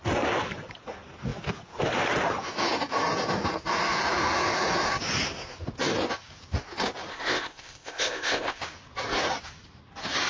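Packed snow crunching and scraping in short irregular strokes, with one longer scrape of a second or so near the middle.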